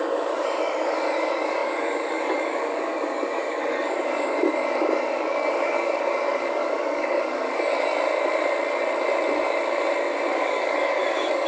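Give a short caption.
JCB JS140 tracked excavator running steadily as it digs and lifts mud: diesel engine under load with hydraulic whir.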